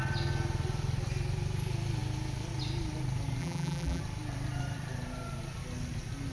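A motor vehicle's engine rumbling, slowly fading away.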